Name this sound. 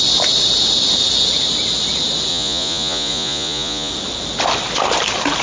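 insects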